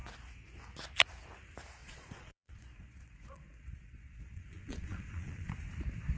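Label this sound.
horses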